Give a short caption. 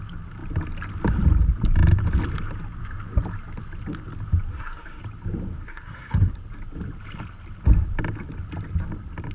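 Choppy water splashing and slapping against a sea kayak's hull as it moves through small waves, with wind buffeting the microphone in irregular gusts.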